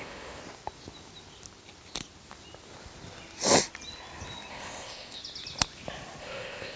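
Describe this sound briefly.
Scattered small clicks and taps of wooden rod and reel parts being handled.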